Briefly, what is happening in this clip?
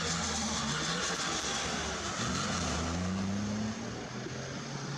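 A Toyota Land Cruiser 60-series engine runs at high revs under load with its wheels spinning through mud and dirt, the tyres and flung dirt making a loud rushing noise.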